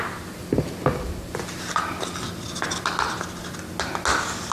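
Metal measuring spoon scraping in a plastic bag of cornstarch and tapping into a plastic container: scattered light clicks and scratches, a handful over a few seconds, over a faint steady hum.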